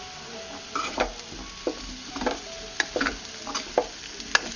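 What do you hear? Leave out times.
Spiced boiled potatoes sizzling in oil in a kadhai as dried fenugreek leaves are added.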